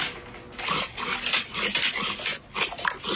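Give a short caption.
A dog eating food taken from a hand, crunching and chewing in quick, irregular bursts.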